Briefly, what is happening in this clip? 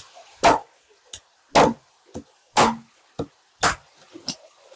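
Chopping on a cutting board.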